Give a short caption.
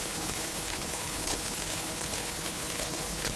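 Steady hiss and hum of blank videotape playing back after the recording has ended.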